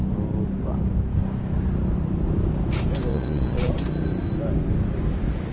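Wind buffeting the microphone over the sound of surf. In the middle, two sharp strikes about a second apart, each with a brief ringing tone.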